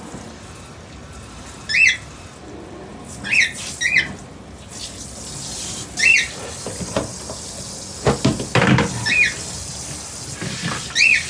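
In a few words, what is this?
cockatiel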